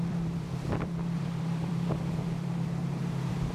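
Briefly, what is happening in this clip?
Motorboat engine running at steady cruising speed under load while towing a tube, a steady drone, with water rushing in the wake and wind buffeting the microphone.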